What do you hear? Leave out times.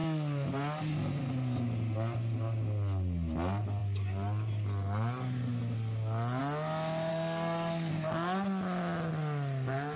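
Volkswagen car engine revved over and over through its exhaust.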